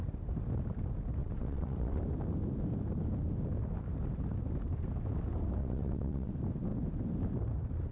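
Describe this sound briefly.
Airflow from a hang glider in flight rushing over the microphone: steady, loud wind noise, heaviest in the low range, with no clear engine tone.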